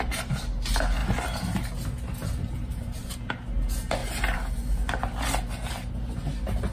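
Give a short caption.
Scattered knocks, taps and clicks of kitchen utensils and dishes being handled on a counter, some of them sharper and louder, over a steady low hum.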